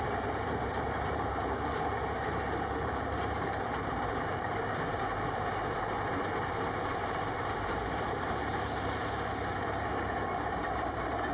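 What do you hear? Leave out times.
Steady din of heavy diesel machinery: a tracked mobile rock crusher running close by while a CAT 330D excavator works beside it.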